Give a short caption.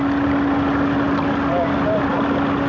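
A crowd of spectators on a boat chattering and calling out over a steady boat-engine drone.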